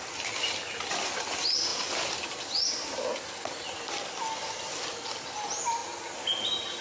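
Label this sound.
bird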